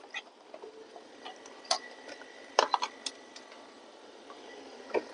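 A few light, scattered clicks and taps as a USB keyboard is handled on the bench, with a faint thin high tone for a second or two in the middle.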